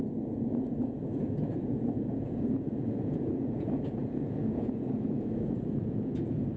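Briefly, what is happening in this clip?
Running noise heard inside a KiHa 40 diesel railcar under way: a loud, steady rumble of the diesel engine and wheels on the rails, with scattered clicks as the wheels cross rail joints.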